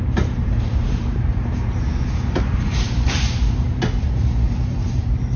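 Recorded fireworks from a store demo video played over speakers: a few sharp pops and a crackling hiss about two and a half seconds in, over a steady low rumble.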